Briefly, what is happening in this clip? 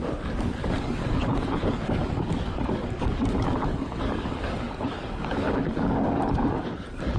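Wind rushing over an action camera's microphone during a mountain-bike descent, with the bike and its tyres rattling and clattering over the dirt and stones of the trail.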